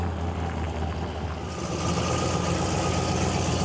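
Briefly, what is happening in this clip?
Muscle car V8 engine revving loudly.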